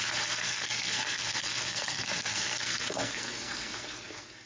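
Oxtails and beef shanks frying in oil as they brown in a pan: a steady sizzle with fine crackling pops. A short louder knock comes about three seconds in, and the sizzle then fades out near the end.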